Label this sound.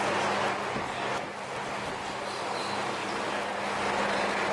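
background noise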